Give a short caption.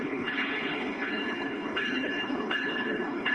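Lionel O gauge ES44 diesel locomotive running on the layout, its onboard sound system playing a steady diesel engine rumble.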